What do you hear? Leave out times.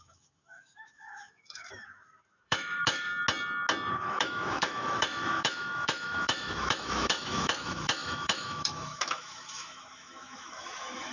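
Hammer blows on the steel propeller shaft's flange joint, sharp metallic strikes that ring.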